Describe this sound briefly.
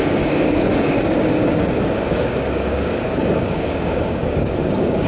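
City street traffic heard from a moving bicycle: a vehicle engine revs up as it pulls away alongside.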